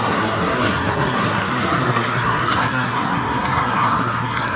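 Steady highway traffic noise from cars and trucks crossing the Highway 1 freeway bridge: a continuous low rumble with tyre hiss, no breaks.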